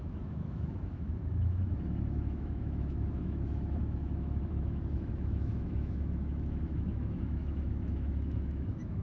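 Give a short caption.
A canal tour boat's motor runs steadily, a low drone.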